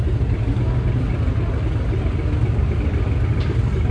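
Boat engine running steadily, a low even rumble.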